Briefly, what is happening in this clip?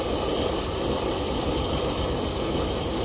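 Compressed air and cement powder rushing through a flexible hose into a silo: a steady hiss.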